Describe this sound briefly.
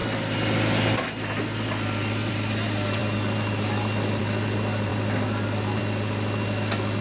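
JCB 3DX backhoe loader's diesel engine running steadily while the backhoe digs and dumps soil.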